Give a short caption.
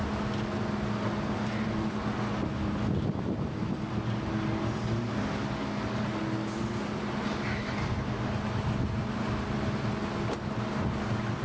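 Steady engine drone from railroad maintenance-of-way machines.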